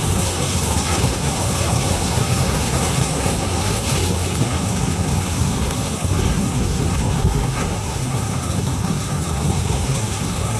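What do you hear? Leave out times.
John Deere 5310 tractor's three-cylinder diesel engine running steadily at working revs, driving a tractor-mounted harvester as it cuts dry maize, with the harvester's machinery noise over the engine hum.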